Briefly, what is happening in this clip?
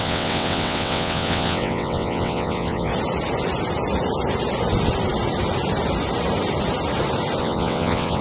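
Water pouring down a man-made rock waterfall: a steady rushing hiss.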